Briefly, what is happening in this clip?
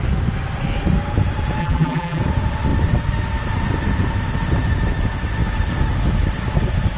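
Metroboard electric skateboard rolling over pavement: a steady low rumble from the wheels, with a faint motor whine that slowly rises and falls in pitch with speed.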